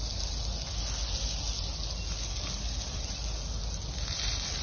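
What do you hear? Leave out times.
Hot dog sausages sizzling in a frying pan over campfire embers: a steady frying hiss, with a few faint pops.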